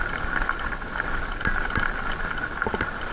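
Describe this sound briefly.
Haibike Sduro FullSeven LT electric mountain bike rolling along a gravel track: a steady hum with tyre noise, and now and then a sharp knock or rattle as the bike jolts over stones.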